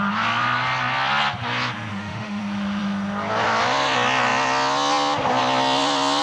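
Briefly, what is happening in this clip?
BMW E30 M3 Group A rally car's S14 2.3-litre straight-four engine running loud at high revs, the pitch repeatedly rising and dropping through gear changes and lifts, with tyres squealing in places.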